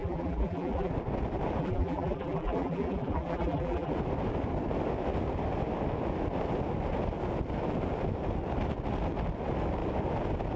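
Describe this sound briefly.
Wind buffeting a moving GoPro camera's microphone: a steady, loud rumbling rush.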